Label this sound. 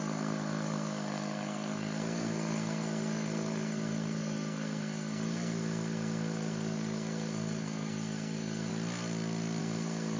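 CPAP mask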